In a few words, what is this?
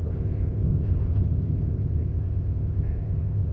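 vehicle engine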